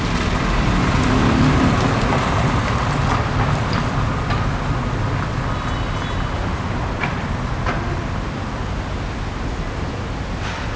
Sound effects > Human sounds and actions
MALLORCA TOWN 04
Recorded around a mixed-use neighbourhood of Palma in the early evening. 4 lanes of traffic including busses driving by, the banging of flower market being dismantled can be heard sometimes. People talking etc. Recorded with a Zoom H6, compressed slightly